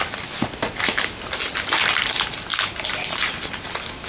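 Plastic packaging crinkling in irregular, quick crackles as the Beyblade layer is unwrapped.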